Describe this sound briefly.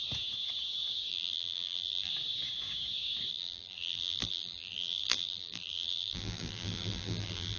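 Insects chirping in a steady, high, pulsing band throughout.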